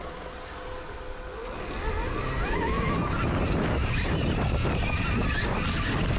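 Stark VARG electric dirt bike's motor whining, the whine rising in pitch as the bike accelerates about two seconds in. Over it is a heavy low rumble of tyres and wind as the bike pushes into brush.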